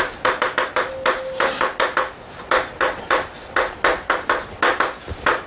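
Chalk writing on a blackboard: a rapid series of sharp taps and clicks, several a second, as each stroke of chalk strikes and drags across the board.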